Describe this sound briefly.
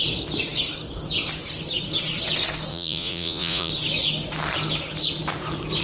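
Small birds chirping busily, a dense run of short, high chirps throughout, over a low steady hum.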